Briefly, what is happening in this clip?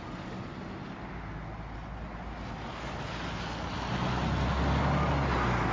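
City street traffic: vehicles passing with a steady hiss of tyres.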